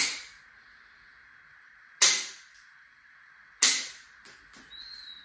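Dog nail clippers snipping through a German Shepherd's toenails: three sharp snaps about two seconds apart, followed by a few lighter clicks.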